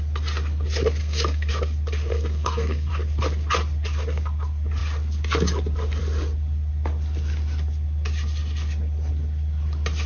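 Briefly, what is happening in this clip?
Spatula scraping thick almond meringue batter out of a stainless steel mixing bowl.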